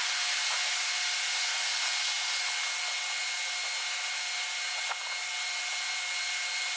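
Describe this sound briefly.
Sped-up night street-and-railway ambience.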